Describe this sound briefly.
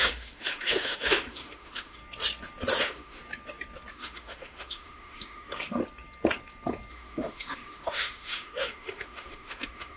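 A person biting into and chewing a Burger King Quattro Cheese burger, the crisp lettuce crunching in irregular bursts between quieter chewing.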